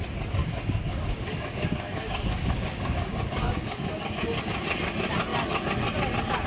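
Passenger train running at speed, heard from an open coach door: a steady rumble and rattle of the coaches on the track, with the ALCO WDM-3A diesel locomotive's engine working at the head of the train.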